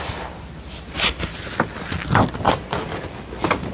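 Sketchbook paper being handled and a page turned: a few short rustles and light knocks, the loudest about halfway through.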